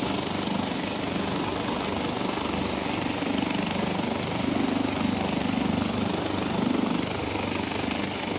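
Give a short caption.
An AgustaWestland AW139 twin-turbine helicopter running on the ground with its main rotor turning.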